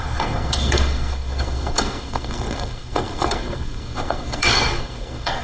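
Ratchet wrench clicking as the exhaust head pipe's flange nuts are tightened down at the cylinder head. The clicks come irregularly, with a couple of louder metal clinks near the end.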